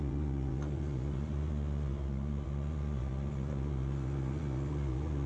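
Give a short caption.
Kubota LX2610 compact tractor's three-cylinder diesel engine running at a steady speed while the front-loader root rake grapple works on granite boulders.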